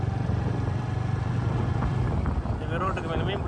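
Motorcycle riding at a steady speed, a low steady rumble of engine and road.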